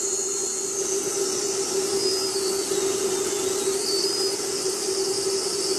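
Large jet airliner on final approach with its landing gear down: steady jet engine noise with a steady hum and a high whine that dips in pitch and rises again around the middle. Near the end the sound changes abruptly to a louder, lower drone with more hiss.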